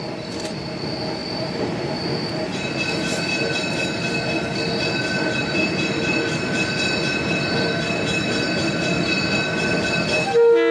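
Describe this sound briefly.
Diesel locomotive approaching, its engine and wheels growing steadily louder. Its air horn sounds a chord in two long blasts.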